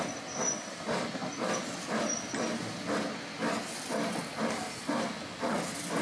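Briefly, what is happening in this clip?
Small saddle-tank steam locomotive working a train of coaches.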